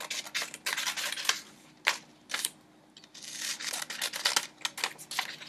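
Safety scissors snipping through paper in a run of short, crisp cuts, with the sheet rustling as it is turned between cuts. There is a brief pause a little past halfway.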